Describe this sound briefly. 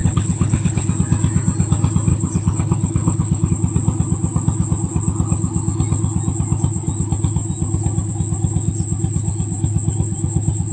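A small engine running steadily with a fast, even putter and a low hum that holds the same pace throughout.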